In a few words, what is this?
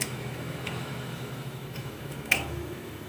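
switch clip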